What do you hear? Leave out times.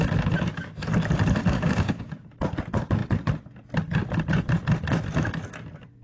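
Handling noise from the vacuum's collected dirt and dust bag: a dry rustle.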